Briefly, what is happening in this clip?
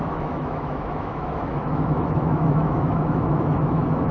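Road noise of a car driving at speed, heard from inside the cabin: a steady rush of tyre and engine noise with a low hum.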